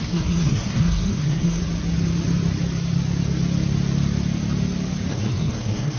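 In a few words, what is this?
engine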